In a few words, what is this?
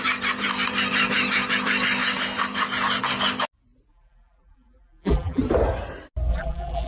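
laughter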